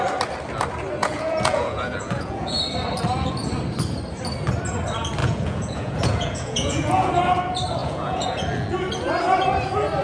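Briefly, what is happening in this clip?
Basketball bouncing on a hardwood gym floor in play, many short knocks throughout, with voices of players and spectators echoing in the large gym.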